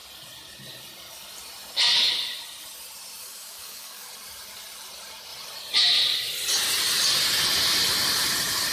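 Loud bursts of compressed air hissing over a steady lower hiss. There is a short burst about one and a half seconds in that fades away, then a longer one of about three seconds that starts suddenly around five and a half seconds in.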